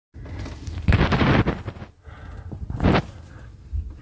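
A few knocks and handling noises: a cluster of clattering knocks about a second in and one sharp knock near three seconds, over a low noisy background.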